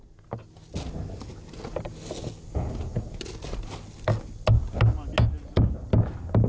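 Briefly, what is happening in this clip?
Hammer knocking plastic locking clips onto the rim of a plastic tank to clamp its two halves together.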